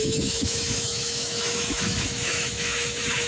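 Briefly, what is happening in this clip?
DeWalt DXV38S wet and dry vacuum switched on.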